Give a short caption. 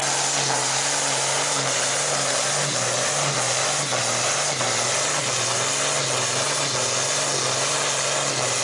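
International Harvester tractor's diesel engine running hard under full load, pulling a weight-transfer sled with a steady deep drone.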